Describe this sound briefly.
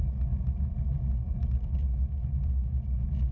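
Steady low rumble of wind buffeting a bike-mounted action camera's microphone while riding, mixed with tyre noise on asphalt, with a few faint ticks.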